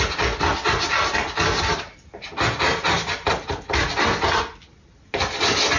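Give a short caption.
An eraser scrubbing pencil marks off a bare wooden panel in quick back-and-forth strokes.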